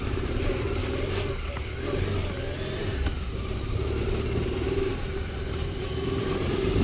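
Adventure motorcycle engine running steadily while riding, its drone wavering slightly in pitch and getting a little louder near the end.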